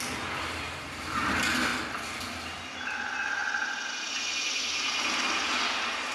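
Forest ambience soundtrack played through a Sony HT-IV300 5.1 home theater: a steady airy hiss with short bird chirps, and a rushing whoosh that swells and fades about a second in.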